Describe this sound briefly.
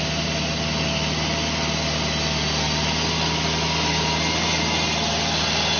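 Kubota L5018 tractor's diesel engine running steadily as it drives a rear rotary tiller through a wet rice paddy.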